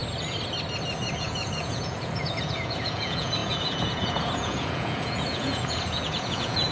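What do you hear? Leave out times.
A large flock of tordos (blackbirds) chattering as they settle into a roost tree, with many overlapping chirps, rapid trills and occasional rising whistles, over a steady hum of road traffic.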